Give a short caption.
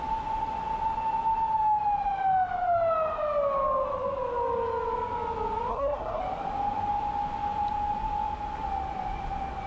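A siren in a slow wail.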